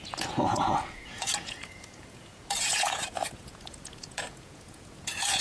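Metal ladle stirring a thick stew in a metal camping pot, scraping and clinking against the pot in several short strokes.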